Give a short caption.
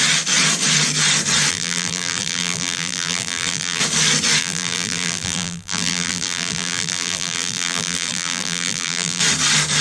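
Silicon carbide sharpening stone being lapped by hand on a glass plate with loose abrasive grit.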